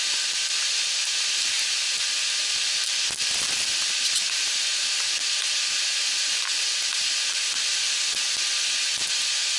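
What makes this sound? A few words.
LEGO bricks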